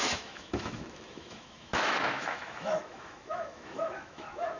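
Firecrackers going off: three sharp bangs in the first two seconds, the last and loudest about two seconds in. Several short pitched cries follow.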